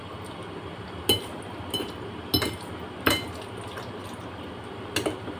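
Metal fork and spoon clinking as pasta is twirled and eaten from a plate: about five sharp clinks spread over a few seconds, with quiet eating noises between them.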